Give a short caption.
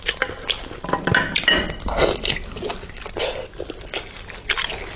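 Close-miked mouth sounds of eating a braised pork hock: wet chewing, smacking and crunchy bites in a steady stream of short irregular clicks.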